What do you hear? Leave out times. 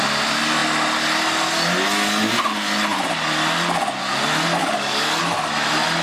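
Ford Sierra Sapphire Cosworth doing a burnout: the engine is held at high revs that waver up and down while the spinning rear tyres squeal and smoke against the tarmac.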